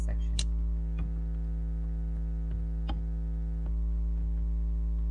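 Steady electrical mains hum, a low buzz with a ladder of overtones, carried on the recording. A few short clicks of computer keys and mouse being worked sound over it.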